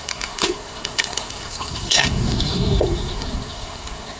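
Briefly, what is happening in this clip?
Light clicks and taps of a mussel shell being handled and pried open by hand.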